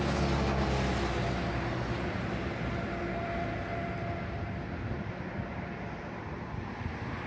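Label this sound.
engine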